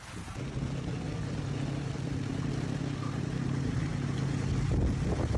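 Motorcycle engine running steadily as it ploughs through deep floodwater, with the rush and splash of churned water over it, starting about half a second in.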